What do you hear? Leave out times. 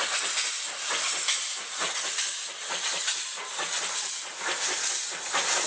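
Small steam tank locomotive working a train past: loud, regular exhaust beats over a steady hiss of steam.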